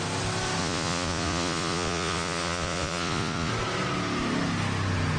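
1994 Ford Lightning's 5.8-litre V8 in a full-throttle pull on a chassis dyno, the rear tyres driving the rollers. Its pitch climbs steadily for about four seconds, then falls away as the throttle is released.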